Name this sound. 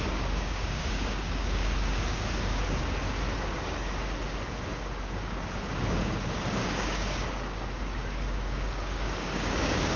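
ocean waves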